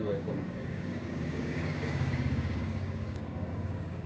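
A motor vehicle's engine running steadily, swelling a little in the middle, with a short burst of speech at the start.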